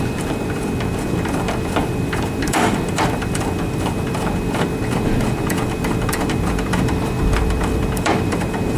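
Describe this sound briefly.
Small clicks and taps of a screwdriver, screws and wires being handled against a printer's plastic case and metal power-supply chassis.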